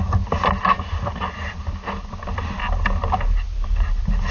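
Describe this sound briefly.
Wind blowing across the microphone of a camera mounted on a kayak's bow, an uneven low rumble that swells and fades, with scattered sharp knocks and clicks from the kayak.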